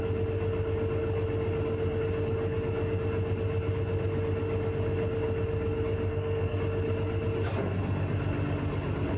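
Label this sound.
boat engine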